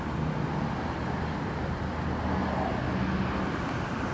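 Steady city road traffic: a continuous low rumble of passing vehicle engines and tyres.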